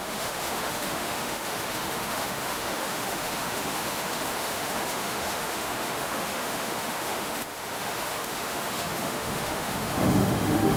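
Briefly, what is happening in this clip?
Heavy rain falling steadily on a road and pavement.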